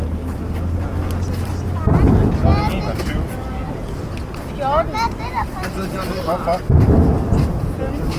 Cannon shooting for Queen’s anniversary in the bakckground, at regular, slow rate. Tourists and locals pass by on new sliding bridge, by feet or bicycle. One can hear tourist boat at the end.
Tirs de canons pour l’anniversaire de la reine, à interval régulier. Toursites et locaux passent sur le pont, à pied et en vélo. On peut entendre un bateau de touriste sur la fin.
København, Denmark